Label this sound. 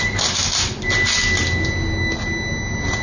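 Rubik's cube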